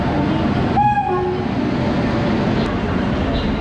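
Indian Railways electric locomotive and passenger coaches pulling slowly in past the platform, with a steady rumble of wheels on rails. A short horn note sounds about a second in.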